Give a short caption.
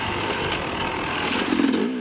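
Sherco 300 SE Factory two-stroke enduro motorcycle engine being revved up and down over and over as it is ridden along a dirt single track.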